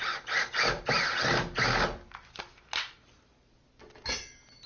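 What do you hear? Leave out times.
Cordless drill/driver driving screws through a grab bar's mounting flange into wall anchors, run in a series of short bursts.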